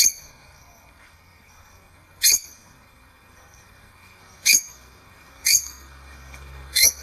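Lovebirds in an aviary giving five short, sharp, high-pitched chirps, spaced one to two seconds apart.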